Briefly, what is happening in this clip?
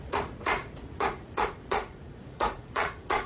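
A chiropractor's red mallet tapping at a patient's lower back in a run of sharp taps, about fifteen in all, often in quick pairs. It is a percussive adjustment of the joint.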